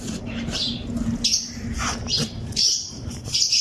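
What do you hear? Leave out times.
Small birds chirping over and over, with a faint steady hum beneath.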